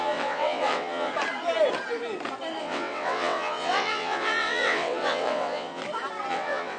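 Crowd of many people talking and calling out at once, overlapping voices with no single clear speaker.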